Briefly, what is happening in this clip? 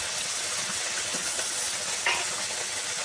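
Fish frying in hot oil in a kadai.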